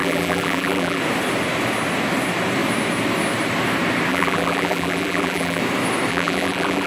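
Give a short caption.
Machinery of a frozen French-fries production line running, a steady even rushing hum with no distinct strokes or changes.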